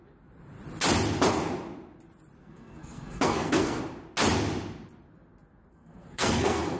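Ferfrans SOAR rifle firing a string of shots, single and in quick pairs (about eight), each crack followed by a long echo from the indoor range.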